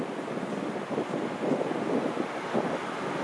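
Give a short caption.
High Speed Train test train, a pair of Class 43 diesel power cars with yellow measurement coaches, passing slowly through the station.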